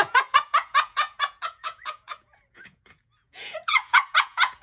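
A woman laughing hard in quick, high-pitched "ha-ha" pulses, about six a second. The first run lasts about two and a half seconds; after a pause of about a second a second run starts and goes on through the end.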